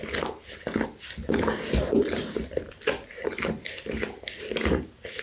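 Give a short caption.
English cream golden retriever licking and grooming its paw.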